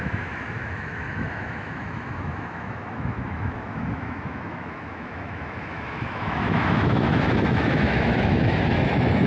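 Steady road traffic noise from the highway overpass, swelling louder about six seconds in.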